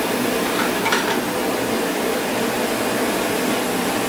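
LPG gas burner running with a loud, steady hiss. A brief clink comes about a second in.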